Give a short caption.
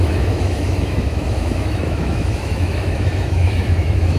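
Norfolk Southern double-stack container train rolling past: a steady heavy rumble of the well cars' wheels on the rails.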